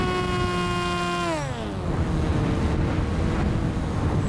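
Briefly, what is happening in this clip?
Electric motor and propeller of an FPV Versa flying wing, heard from the onboard camera.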